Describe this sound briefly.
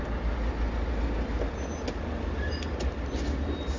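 Truck diesel engine idling, heard from inside the cab as a steady low rumble, with light clicks and taps of handling over it.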